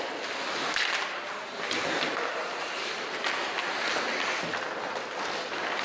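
Ice hockey in play: a steady hiss of skates on the ice with scattered clicks of sticks, and one sharp crack, the loudest sound, about a second in.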